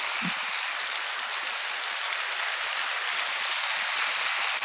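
Large audience applauding in an auditorium, a steady, fairly faint patter of many hands clapping, with one sharper clap near the end.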